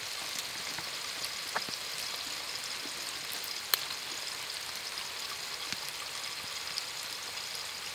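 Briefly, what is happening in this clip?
Food sizzling in hot oil in a pan, a steady hiss with a few sharp pops.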